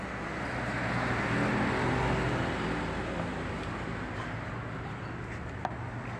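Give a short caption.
A motor vehicle passing on the road.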